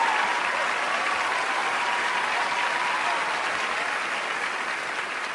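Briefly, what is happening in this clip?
Large audience applauding.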